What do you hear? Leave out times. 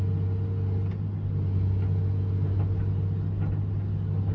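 John Deere 200LC (Hitachi EX200) excavator's diesel engine running steadily under digging work, with the bucket scraping and scooping soft, muddy soil. The engine swells louder briefly several times as the hydraulics take load.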